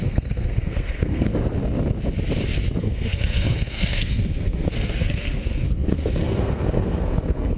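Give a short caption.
Wind buffeting an action camera's microphone as the wearer skis downhill, a loud steady rumble. Over it, the hiss of skis sliding and carving on packed snow comes and goes.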